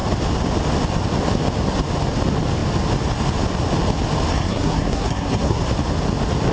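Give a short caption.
Kawasaki ZZR1400 inline-four motorcycle ridden at speed: a steady rush of wind and road noise over its engine drone, with no let-up.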